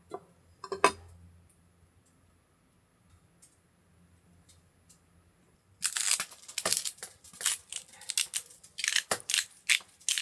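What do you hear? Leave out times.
Food-preparation handling: clinks and clatters of dishes and utensils with rustling, in several bursts separated by pauses.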